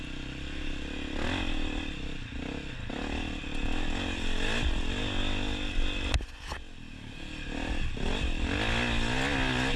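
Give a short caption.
Honda CRF250F's air-cooled single-cylinder four-stroke engine revving up and down as the dirt bike is ridden, its pitch rising and falling with the throttle.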